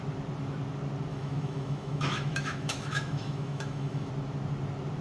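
A metal ladle scrapes and clinks against a metal pan several times about two to three seconds in, spooning thick curry sauce into a bowl, with one more click a little later. A steady low machine hum runs underneath.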